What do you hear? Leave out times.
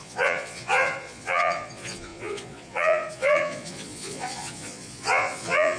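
Dog barking, about ten short barks in quick groups of two and three.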